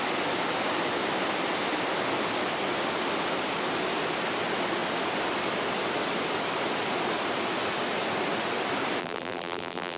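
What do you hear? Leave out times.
Fast-flowing creek rushing over rocks and small rapids: a steady, even rush of water with no breaks or changes.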